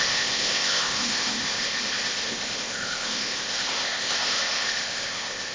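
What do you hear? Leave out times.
Large vertical band saw coming up to speed.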